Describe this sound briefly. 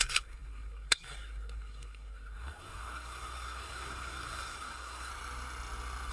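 Snowmobile engine running, its pitch rising and falling.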